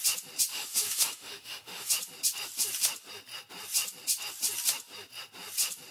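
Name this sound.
scraping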